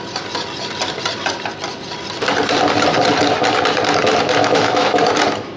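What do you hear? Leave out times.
Wire whisk beating batter in a glass bowl.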